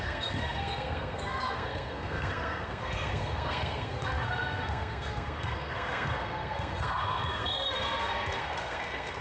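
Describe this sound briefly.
Indoor volleyball play on a hardwood gym floor: sharp ball hits and thuds with shoe squeaks, over players and spectators calling out.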